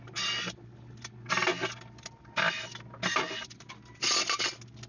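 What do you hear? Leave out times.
Plasterboard ceiling sheets being taken down and handled.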